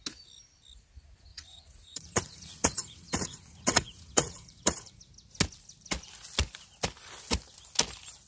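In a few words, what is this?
chopping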